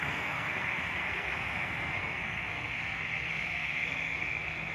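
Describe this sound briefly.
Jet engines of an Airbus A320-family airliner at taxi power as it taxis past close by: a loud, steady high-pitched whine and rush.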